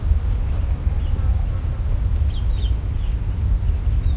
Stereo recording in a farm on iPhone SE with Zoom iQ5 and HandyRec. App.